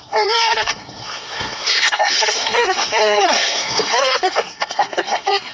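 A baby giggling: a string of short, high-pitched laughs, each gliding up and down in pitch.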